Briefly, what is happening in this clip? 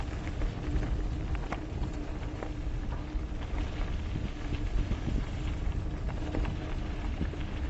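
Continuous crunching and crackle of travel over a loose gravel trail, full of small irregular clicks, with a faint steady hum underneath.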